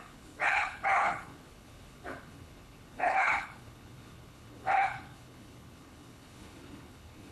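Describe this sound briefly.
A dog barking: about nine short barks at uneven intervals.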